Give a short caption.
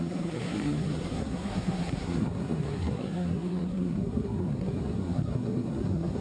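A DJI Phantom 2 quadcopter's motors and propellers humming as heard from its own onboard camera, the pitch rising and falling as the motor speeds change.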